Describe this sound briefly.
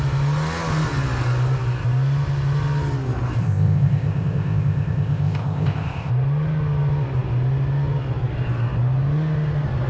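Snowmobile engine running hard through deep powder. Its pitch climbs and falls back again and again as the throttle is blipped.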